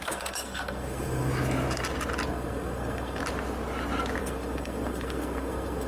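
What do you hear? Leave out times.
Small metal parts and tools clinking as a cam chain tensioner is fitted to an engine by hand.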